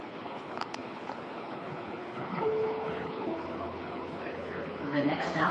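A Calgary CTrain light-rail car running between stations, heard from inside: a steady rumble of the moving train with two sharp clicks about half a second apart. Brief whining tones come about two and a half seconds in, and a low hum builds after that. A voice starts near the end.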